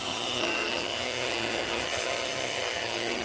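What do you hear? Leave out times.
Handheld plunge router fitted with a V-groove bit, cutting a groove in a wooden tabletop, its motor giving a steady high whine.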